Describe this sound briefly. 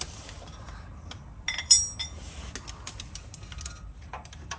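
Hands working at an oil-pan drain plug, with plastic sheeting crinkling in several bursts and scattered clicks of tools and metal.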